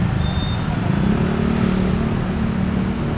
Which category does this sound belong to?
Soundscapes > Urban